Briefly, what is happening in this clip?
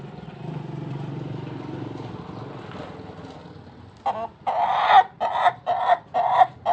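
Ayam ketawa rooster crowing in its laughing style.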